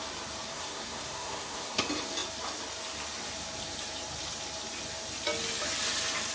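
Vermicelli roasting in ghee in an aluminium pot: a steady soft sizzle, with a sharp knock about one and a half seconds in. About five seconds in, the sizzle gets louder as a wooden spoon stirs the strands.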